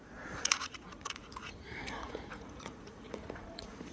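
A person chewing a mouthful of rice and beans close to the microphone, quietly, with scattered faint clicks of the mouth.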